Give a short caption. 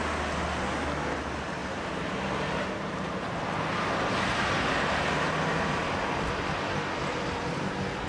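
City street traffic: cars passing by.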